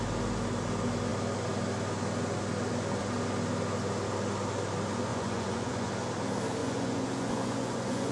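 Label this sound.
hum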